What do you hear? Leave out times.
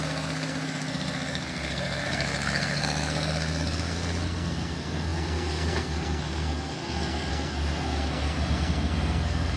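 Logging truck engine revving and labouring through a fast, shallow river ford, its pitch rising and falling repeatedly, over rushing water.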